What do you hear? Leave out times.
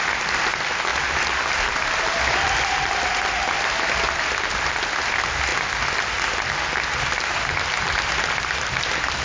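A quiet hum.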